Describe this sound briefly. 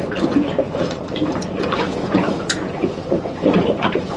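Water slapping against a small fishing boat's hull with wind buffeting the microphone, and scattered light knocks and clicks from gear handled on board.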